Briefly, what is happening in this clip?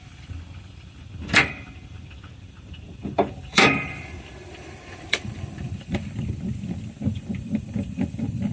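Pour-over coffee brewing.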